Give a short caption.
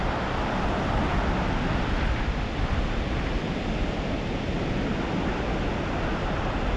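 Wind rushing over the microphone with a rumbling low buffeting, over the steady wash of surf breaking on the beach.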